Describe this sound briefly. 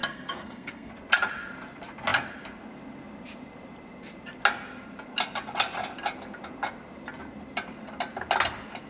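Steel pins and a steel extension piece clinking and knocking against a steel jack frame as they are handled and slid into place, in irregular sharp knocks, some with a short metallic ring.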